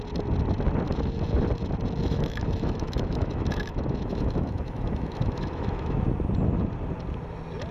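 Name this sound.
electric scooter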